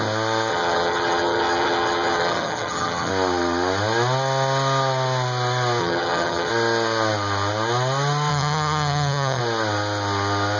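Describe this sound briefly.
Echo CS-500VL two-stroke chainsaw with a 20-inch bar running at high revs while cutting through a large slab of red oak.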